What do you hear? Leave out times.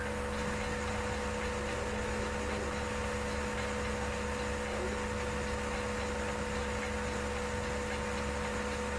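Steady electrical hum and hiss from the recording chain, with several constant tones and no other events: room tone while the screen is idle.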